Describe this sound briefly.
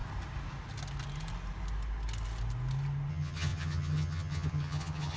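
Car engine and road noise heard from inside a moving car.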